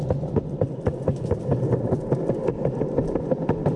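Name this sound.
footsteps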